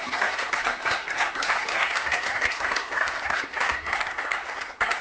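Audience applauding: many hands clapping at once, starting quickly and dying away near the end.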